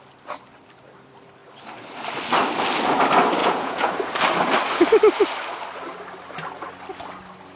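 A dog splashing as it jumps off a dock into a lake and churns through the water. The splashing builds about one and a half seconds in, stays loud for a few seconds and then fades.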